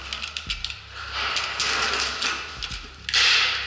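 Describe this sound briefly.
Utility knife cutting round the plastic lid of a Sheetrock joint-compound bucket: about six scraping, clicking cuts through the plastic, one after another, under a steady low hum.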